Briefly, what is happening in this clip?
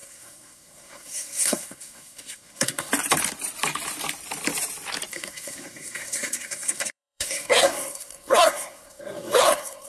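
Light knocks and rustling.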